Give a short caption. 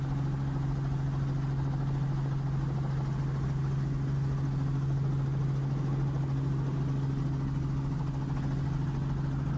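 Helicopter engine and rotor running steadily, heard from inside the cabin: a loud, constant drone with a strong low hum that holds one pitch throughout.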